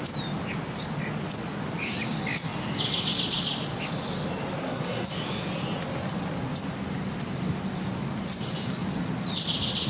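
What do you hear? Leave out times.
Birdsong.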